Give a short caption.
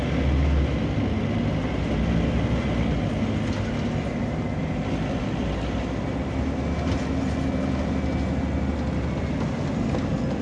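Scania bus engine and cooling fan heard from inside the passenger saloon.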